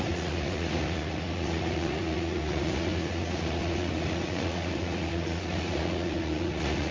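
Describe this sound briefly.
Mercedes-Benz O345 Türk city bus underway, its diesel engine and drivetrain giving a steady drone with a faint whine that comes and goes.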